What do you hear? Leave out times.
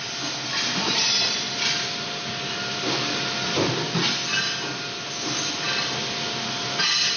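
Steady, loud machinery noise around an Amada NCLH8 coil feeder.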